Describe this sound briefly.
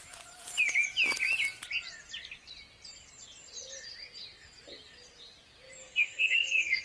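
Birds singing.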